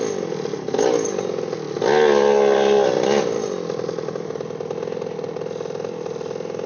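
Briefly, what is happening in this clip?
Motorcycle engines in street traffic, running steadily.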